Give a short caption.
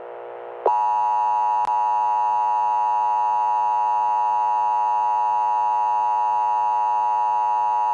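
Emergency Alert System tones for a Civil Danger Warning.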